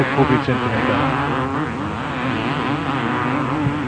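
Two-stroke 250 cc motocross bike engine running, its pitch rising and falling.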